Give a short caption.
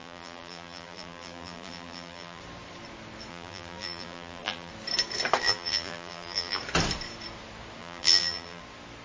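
Galvanized steel bolts, nuts and pliers clinking and knocking against each other and the wooden workbench as they are handled and set down.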